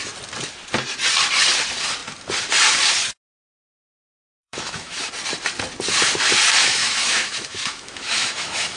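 Hands rubbing dry spice rub into raw beef short ribs and pressing them into the loose rub on an aluminium sheet pan: repeated swells of dry rubbing and scraping. The sound cuts out completely for about a second and a half near the middle.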